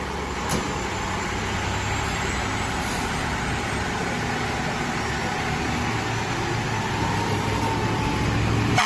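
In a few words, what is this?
fire truck air horn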